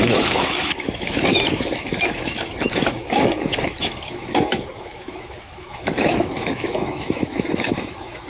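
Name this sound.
bicycle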